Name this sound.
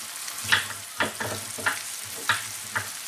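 frying food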